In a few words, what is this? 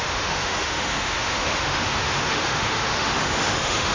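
ocean waves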